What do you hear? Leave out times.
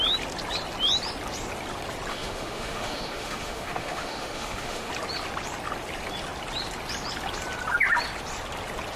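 Steady rushing water of a waterfall.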